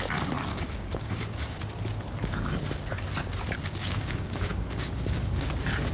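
Two puppies play-fighting on dry ground: paws scuffling and scrabbling, with a few short yips scattered through.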